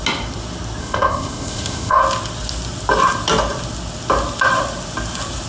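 Chopped garlic frying in melted butter in a frying pan, sizzling, while a wooden spatula stirs it with a short scrape against the pan about once a second.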